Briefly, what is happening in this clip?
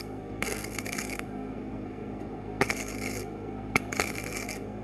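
Wire-feed welder tack-welding a steel repair panel onto a pickup bed.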